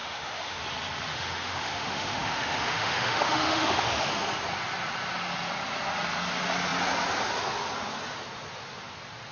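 Passing road traffic: vehicle noise swells to its loudest about three and a half seconds in, swells again a little later, and fades near the end.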